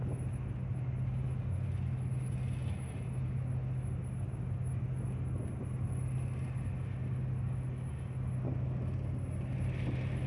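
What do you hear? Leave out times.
A ship's engines give a steady low hum under the rushing of the churning propeller wake at the stern.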